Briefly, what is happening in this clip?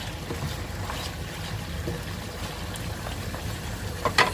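Boneless chicken slices frying in oil with chopped garlic and ginger in a nonstick wok, giving a steady soft sizzling bubble.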